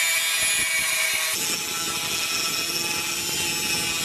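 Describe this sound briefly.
A rooster crows briefly in the background.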